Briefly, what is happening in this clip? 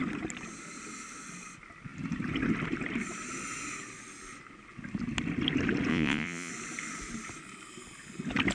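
Scuba diver's breathing through a regulator underwater.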